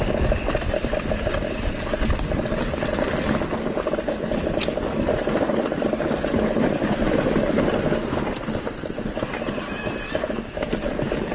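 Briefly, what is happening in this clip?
Mountain bike descending a rough trail: tyres crunching over loose stones and gravel, with a constant clatter of small knocks and rattles from the bike and a few heavier thumps over bumps.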